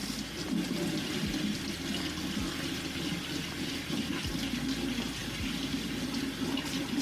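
Kitchen faucet running steadily into the sink, turned on at the start and shut off near the end.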